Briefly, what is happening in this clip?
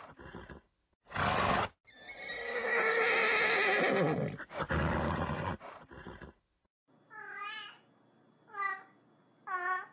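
Horse neighing.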